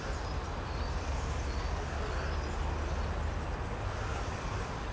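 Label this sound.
bird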